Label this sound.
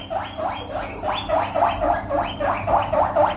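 small animal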